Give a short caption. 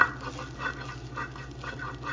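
Wooden spatula scraping and stirring across a frying pan in quick repeated strokes, spreading melting butter around the pan.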